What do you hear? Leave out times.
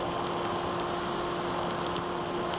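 Bixler 1.1 electric FPV plane in flight, heard through its onboard camera: the Turnigy 2826 brushless outrunner motor and 8x3.4 propeller running at steady throttle as a held hum of several tones, under a steady rush of wind noise.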